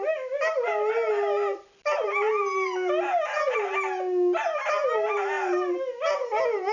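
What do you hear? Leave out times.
Two or more dogs vocalising as they play.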